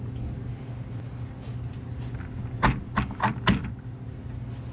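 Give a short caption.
Light clicks and knocks as a new NBS-style master cylinder with a plastic reservoir is handled and set onto the brake booster studs for a dry fit.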